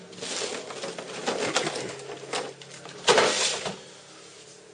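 Rummaging by hand through parts in a box under a workbench: a run of rustling, clattering handling noises, the loudest a little after three seconds, dying down near the end.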